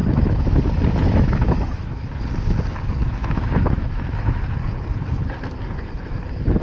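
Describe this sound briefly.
Wind rushing over the microphone of a mountain bike descending a gravel track, with tyre noise on the gravel.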